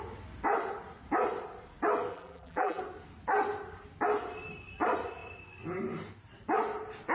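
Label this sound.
dog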